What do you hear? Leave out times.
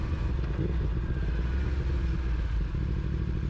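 The 2019 Yamaha R1's crossplane inline-four engine runs steadily as the bike moves along.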